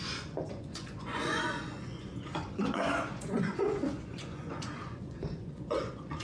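Men eating very hot wings: short mouth noises and breaths from the heat, with a burst of laughter about two and a half seconds in.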